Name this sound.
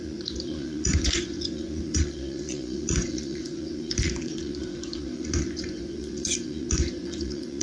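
utensil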